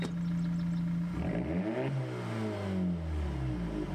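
Audi A4 B8 exhaust with the muffler and middle resonator deleted (a straight 3-inch pipe), holding a steady drone for about the first second, then revved in several blips that rise and fall in pitch.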